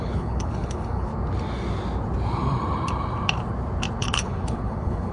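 Sparse light metallic clicks and a short scrape as the bolted end cap is fitted onto a refrigeration rack's filter-drier shell, over a steady low hum.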